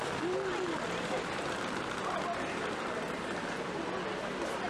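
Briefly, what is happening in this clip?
Busy city street ambience: indistinct voices of passers-by over a steady wash of traffic going by.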